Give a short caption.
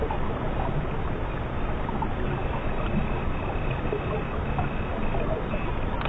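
Stream water bubbling and gurgling, recorded underwater and muffled, with many small pops and ticks.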